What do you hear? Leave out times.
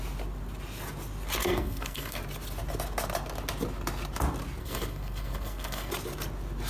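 A cardboard box being handled and worked at with a snap-off utility knife: scattered taps, clicks and scrapes.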